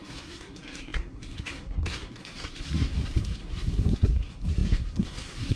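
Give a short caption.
Clear plastic wrapping being torn and peeled off a cardboard collectible-figure box: irregular crinkling and rustling throughout, with dull bumps as the box is handled.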